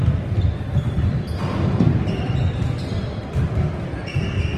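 Busy gym sound: basketballs bouncing on a hardwood floor, several short high sneaker squeaks, and a hubbub of voices.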